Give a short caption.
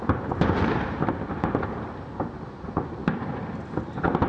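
Aerial fireworks shells bursting in a dense, continuous barrage.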